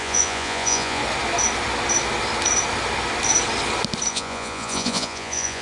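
Steady background hiss with a short, high chirp repeating about once a second. A brief patch of clicks and rustling comes about four to five seconds in as the plastic isopod tub is handled close to the microphone.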